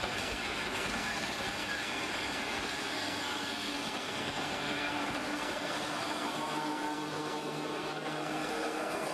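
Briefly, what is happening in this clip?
Electric multiple-unit train departing and accelerating past: its traction motors give a whine in several tones that climbs in pitch as it gathers speed, over the rumble and clatter of the wheels on the rails.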